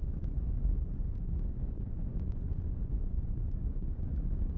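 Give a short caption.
Simulated earthquake shaking: a loud, steady, deep rumble with faint scattered crackles on top.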